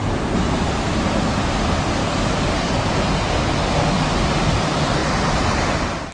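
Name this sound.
stream weir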